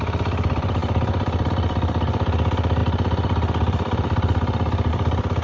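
Fishing boat's engine running steadily at sea, a fast even beat with a strong low hum.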